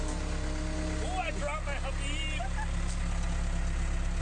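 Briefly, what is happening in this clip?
Diesel engine of a CAT road roller running steadily as its steel drum rolls over gravel.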